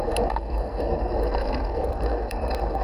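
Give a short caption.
A mountain bike rolling fast over a dirt and gravel road, heard from a handlebar-mounted camera: steady low wind and road rumble on the microphone with tyre noise, and scattered clicks and rattles as the bike jolts.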